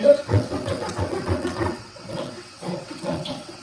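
Bell peppers rubbed together, squeaking as if made of plastic, with a woman laughing.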